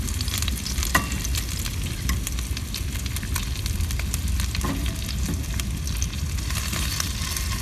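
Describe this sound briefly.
Food sizzling in a frying pan.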